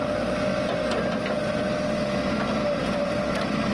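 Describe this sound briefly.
Excavator engine and hydraulics running steadily under load, with a constant hum, as a Bracke P11.a planting head on the boom works into brushy forest soil.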